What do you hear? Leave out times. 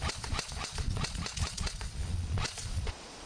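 G36C airsoft electric rifle firing quick single shots: a fast, uneven run of sharp cracks.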